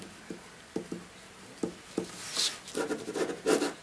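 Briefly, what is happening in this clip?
A few light clicks.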